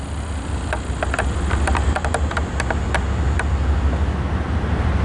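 Low, steady rumble of an approaching diesel locomotive, slowly growing louder. A scatter of sharp clicks sounds between about a half and three and a half seconds in.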